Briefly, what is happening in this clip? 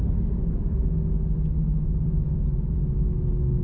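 Cabin rumble of an Airbus A320 rolling out on the runway just after landing, with the engines and wheels running down as the jet slows: a steady roar under a low hum that slowly falls in pitch.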